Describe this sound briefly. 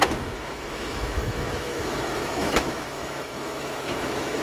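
Stationary concrete pump pushing concrete through a steel delivery pipeline over a steady low drone.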